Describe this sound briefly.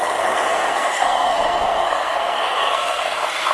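Steady rushing hiss of a high-pressure water jet blasting underwater against a steel hull.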